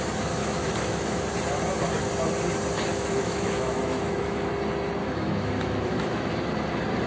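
LiAZ-5292.65 city bus's diesel engine idling steadily while the bus stands, heard from inside the passenger cabin, with a high hiss that fades out about four and a half seconds in.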